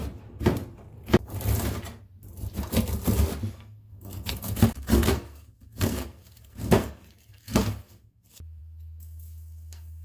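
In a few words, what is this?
kitchen knife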